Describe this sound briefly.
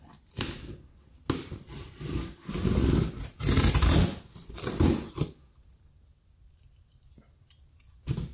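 Clear packing tape being cut with a small folding blade and peeled off a cardboard shipping box, giving irregular bursts of scraping and ripping, with the cardboard rustling as the box is handled.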